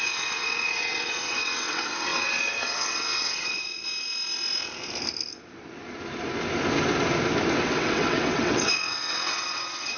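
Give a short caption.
Table saw running and cutting through small plywood boxes, the blade whining as the wood is pushed through, in several separate cuts.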